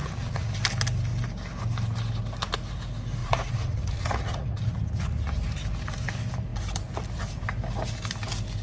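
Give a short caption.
Wrappers crinkling and rustling as portions of glutinous rice with beef floss are folded into parcels by hand. The crackles come irregularly.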